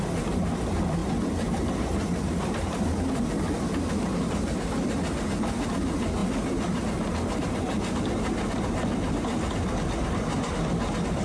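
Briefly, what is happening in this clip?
Narrow-gauge steam train running, heard from on board.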